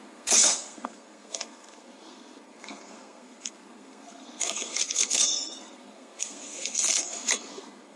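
A single shot from a Weihrauch HW100S .177 pre-charged air rifle about half a second in: one short, sharp pop. Later come two brief runs of faint clicks and rattles.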